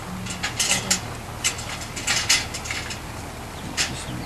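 Irregular crinkles and clicks from handling a mini greenhouse's clear plastic cover and tubular frame, coming in short clusters.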